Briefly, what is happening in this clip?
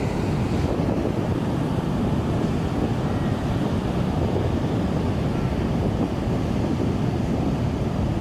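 Surf washing over a rocky shore: a steady rushing hiss, with wind on the microphone adding a low rumble.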